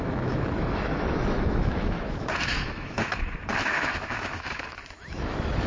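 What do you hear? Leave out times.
Rushing wind and propeller noise from an 800mm Corsair RC model plane in flight, picked up by a small camera riding on the plane.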